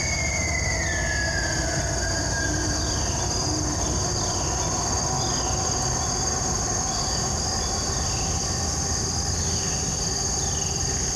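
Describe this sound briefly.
Steady, high-pitched insect chorus of the crickets and katydids of an evening woods.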